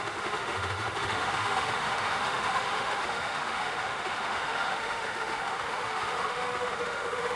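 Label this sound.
outboard motor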